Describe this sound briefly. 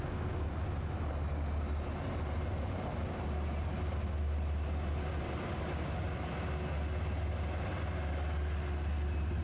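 An Amtrak passenger train led by a GE Genesis diesel locomotive passes close by with a heavy, steady engine and rail rumble.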